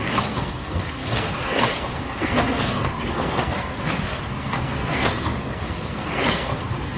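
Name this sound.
slot car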